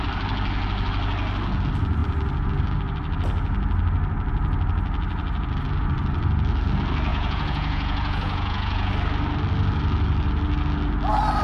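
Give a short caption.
Droning stage soundscape.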